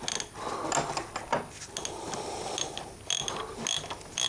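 Ratchet wrench clicking as a freed rear shock-absorber mounting nut on a Yamaha FJR 1300 is spun off: scattered clicks at first, then quicker runs of clicks near the end.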